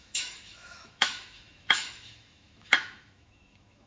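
Kitchen knife chopping a vegetable on a wooden cutting board: four sharp strikes of the blade against the board, roughly a second apart, the last three louder than the first.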